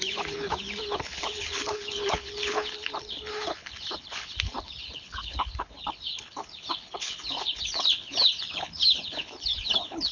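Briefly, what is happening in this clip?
A flock of chickens calling.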